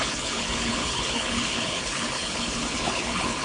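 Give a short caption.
Water running steadily from a kitchen tap into a sink.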